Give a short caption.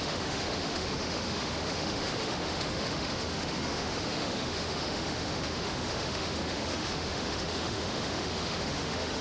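Mooney single-engine piston airplane's engine and propeller running steadily, heard from outside at the tail with airflow rushing over the microphone.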